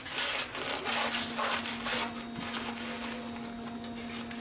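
Knife sawing through the crisp crust of a grilled bread on a wooden board: a few scratchy, crunchy strokes in the first couple of seconds, then quieter cutting.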